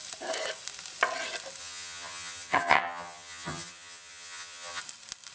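Chopped garlic dropping into hot olive oil in a frying pan and sizzling with a dense crackle. A few scrapes and knocks of the cutting board against the pan come through, the loudest pair about three seconds in.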